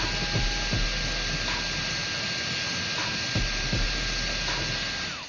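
JRL Forte Pro hair dryer running: a steady rush of air with a thin high motor whine. Near the end it switches off and the whine drops away.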